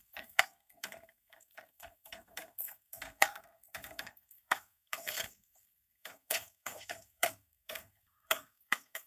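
A slotted spatula scraping and knocking against a nonstick frying pan while sliced onions are stirred, in quick irregular strokes of about two or three a second with brief pauses.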